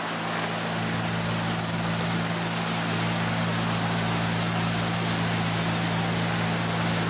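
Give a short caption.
A machine's steady low hum throughout.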